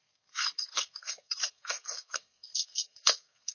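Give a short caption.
Hand pepper mill being twisted over a pan.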